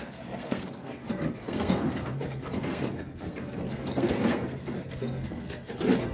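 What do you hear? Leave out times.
A vehicle driving off-road over rough ground: a steady low engine hum under constant rattling and irregular jolts.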